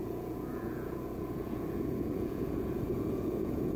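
Suzuki Access 125 scooter's single-cylinder four-stroke engine running under way over a rough, potholed dirt road, with a steady rumble from the ride that grows slowly louder.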